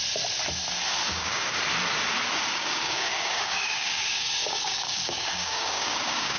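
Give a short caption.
Baking soda and vinegar fizzing and foaming as the mixture is stirred with a long-handled tool. Steady fizzing.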